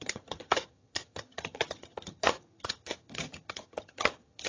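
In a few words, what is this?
tip boxes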